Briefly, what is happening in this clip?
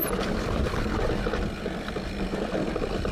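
Santa Cruz Heckler electric mountain bike running down a forest singletrack: knobbly tyres rolling over dirt and roots, with the bike knocking and rattling over bumps in uneven surges.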